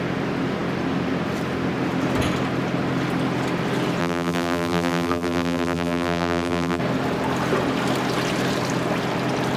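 Water sloshing and splashing in a hydrodip tank as an intake manifold is pushed down through the print film and worked under the surface, then lifted out with water pouring off it, over a steady background hum.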